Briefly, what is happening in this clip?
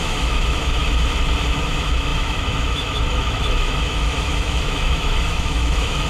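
Wind buffeting a helmet-mounted camera's microphone while riding a motor scooter, with the scooter's engine running steadily underneath.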